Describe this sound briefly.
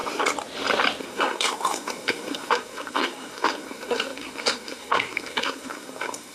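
Biting and chewing of soft white bread spread with Nutella and vanilla ice cream: many short, irregular bites and chews.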